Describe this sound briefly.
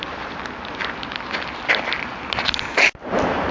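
Rain falling, a steady hiss.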